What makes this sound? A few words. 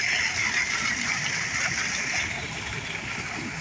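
pond water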